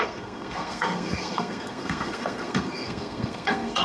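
Wooden spatula stirring sliced onions in a stainless steel pot, knocking and scraping against the metal in irregular clicks. The onions are being sautéed in lightly warmed oil until soft and transparent.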